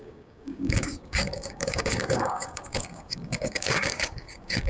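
Handling and shuffling noise: irregular clicks, knocks and rustling, with a few sharp knocks standing out about a second in, around the middle and just before the end.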